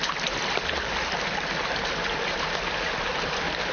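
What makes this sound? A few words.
hooves, stream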